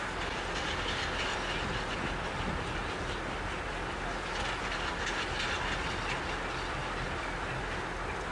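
Steam traction engine on the move, a steady mechanical rumble with light irregular clanking.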